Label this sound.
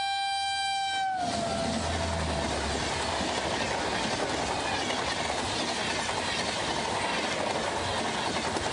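passenger train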